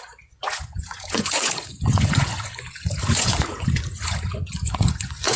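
Water sloshing and splashing in uneven spurts against a small boat, with a sharp knock about five seconds in.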